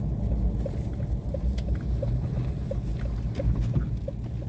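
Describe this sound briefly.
A car driving along a road, heard from inside: a steady low rumble of engine and tyres on the road.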